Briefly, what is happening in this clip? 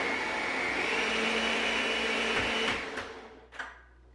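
Countertop blender blending a smoothie.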